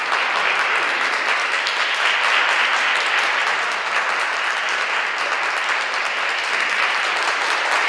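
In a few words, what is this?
applause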